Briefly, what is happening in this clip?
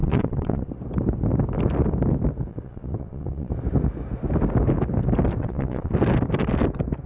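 Wind buffeting the microphone in gusts.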